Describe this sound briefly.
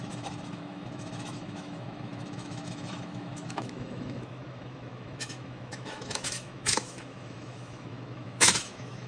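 A kitchen knife slicing through a tomato, with soft ticks of the blade meeting a wooden cutting board over a steady low hum.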